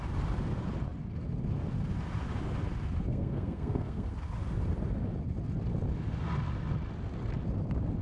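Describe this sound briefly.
Wind rushing over the microphone of a camera on a skier going downhill, with the hiss and scrape of skis running over snow.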